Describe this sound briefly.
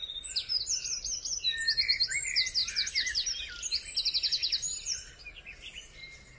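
A busy chorus of high chirps, short sweeping whistles and fast pulsed trills, swelling in two louder spells and thinning out in between.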